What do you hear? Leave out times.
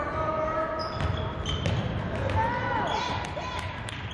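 A basketball dribbled on a hardwood gym floor, with repeated bounces and short squeaks, echoing in a large gym. Voices call out among the players and spectators.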